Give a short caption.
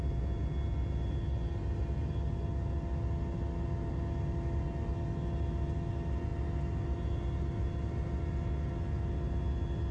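Helicopter engine and rotor noise heard from aboard the aircraft: a loud, steady drone with steady whining tones over it.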